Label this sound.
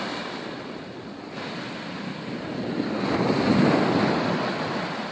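ocean waves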